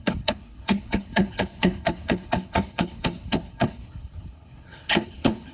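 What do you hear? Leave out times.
A hammer striking a metal tool wedged between a boat transducer and the hull, to break the transducer free of its 5200 adhesive bond.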